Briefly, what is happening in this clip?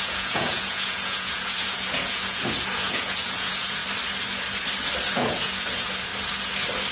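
A spoon stirring chopped carrots, celery and onions in a crock pot, knocking and scraping against the pot now and then, over a steady hiss.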